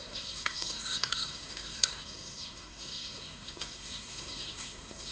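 A spoon scraping and clinking against a porcelain bowl as it digs into hard-frozen homemade ice cream, with a sharp clink nearly two seconds in.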